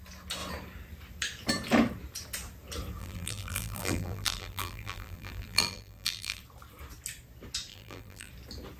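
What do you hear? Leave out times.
Close-up eating sounds: chewing, with spoons clicking against bowls and a pan many times at irregular moments.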